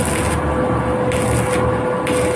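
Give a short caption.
Stick (arc) welding on a metal railing post: the electrode's arc crackling and sizzling continuously.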